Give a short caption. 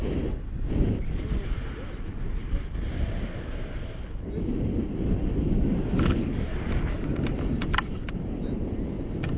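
Wind buffeting the camera's microphone in flight under a tandem paraglider, a loud steady low rushing with scattered small knocks.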